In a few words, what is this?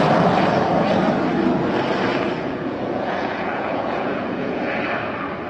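jet engine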